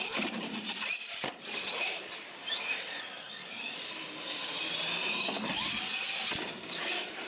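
Electric RC monster truck's motor whining, rising and falling in pitch as the throttle is worked, with two sharp knocks a little over half a second in.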